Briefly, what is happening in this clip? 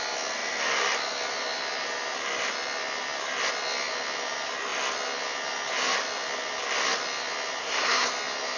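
Battery-powered electric eraser running steadily with a small motor's whine. It makes short louder strokes over and over as the spinning eraser tip is drawn across airbrushed card, lifting paint in fine hair-like lines.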